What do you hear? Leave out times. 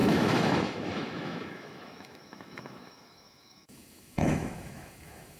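Two 4-inch consumer mortar shells fired one after the other.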